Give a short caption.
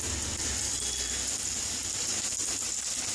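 Breadcrumb-coated chicken pakora pieces deep-frying in hot oil in a kadai: a steady sizzle with a dense spatter of small crackles as more pieces are dropped in one at a time.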